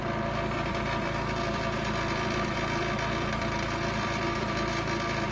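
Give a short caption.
A few faint clicks and knocks.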